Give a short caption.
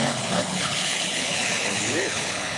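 A car engine running, under a steady wash of noise, with voices mixed in.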